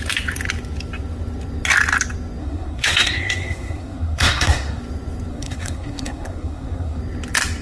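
Two raw eggs being cracked open by hand over a glass mixing bowl: a scattering of short, sharp shell cracks and clicks several seconds apart, the loudest about four and a half seconds in.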